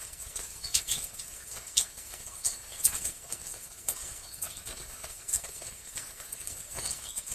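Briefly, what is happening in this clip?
Leafy greenery stems rustling and crackling as they are handled, cut with pruning shears and pushed into floral foam: irregular sharp snips and clicks over a faint steady hiss.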